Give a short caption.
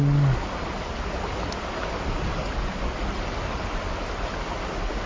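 Fishing line whirring off a spinning reel's spool as the nymph is cast.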